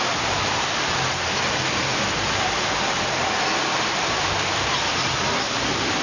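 Steady, even rushing of water in an indoor waterpark's pool area, a loud hiss like falling water with no breaks.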